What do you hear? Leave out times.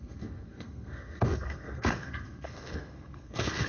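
A hiker's footsteps crunching on a trail, in uneven, spaced-out steps.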